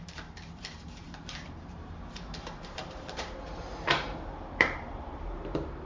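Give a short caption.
A tarot deck being shuffled by hand: a quick, uneven run of soft clicks as the cards slip off one another.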